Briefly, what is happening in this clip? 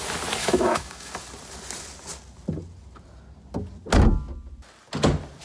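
Plastic grocery bags rustling as they are lifted out of a car's trunk.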